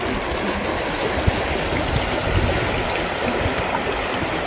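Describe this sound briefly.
Small forest creek flowing fast: a steady rush of water.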